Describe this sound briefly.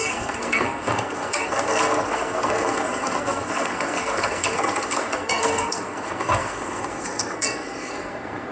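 A metal spoon stirring sugar into water in a stainless steel pan, with quick scrapes and light clinks against the bottom and sides as the sugar dissolves for syrup.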